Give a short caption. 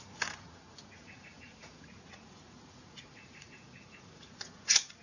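Cardboard and paper packaging of an Apple Watch charger being handled.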